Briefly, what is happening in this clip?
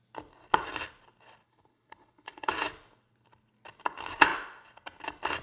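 Chef's knife chopping down through stacked Double Stuf Oreo cookies on a wooden cutting board.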